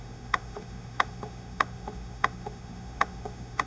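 Domestic sewing machine clicking faintly and evenly, about one and a half stronger clicks a second with softer ones in between, as satin stitches are sewn slowly into a mitered corner.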